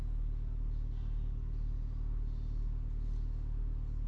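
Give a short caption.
1988 Toyota Celica ST162's four-cylinder engine idling steadily, heard from inside the cabin as a constant low hum.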